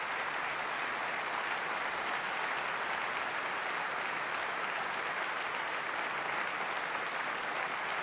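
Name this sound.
audience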